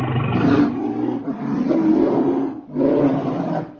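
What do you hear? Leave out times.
Bear roaring.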